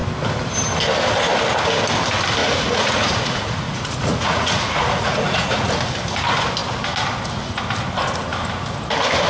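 Demolition debris from a brick building clattering and crumbling down: a dense run of knocks and rattling rubble, loudest about a second in and again near the end.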